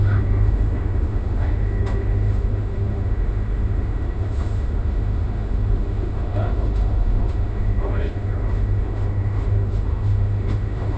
shop van tankstation
koelsysteem, broodje kaas kopen
cooling system in the shop of the tankstation bying a roll with cheese